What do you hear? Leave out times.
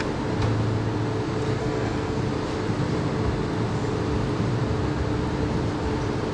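Steady machine hum of sandwich-shop equipment, with a low rumble under two held tones. A few sharp knocks and clatters of work at the counter stand out over it.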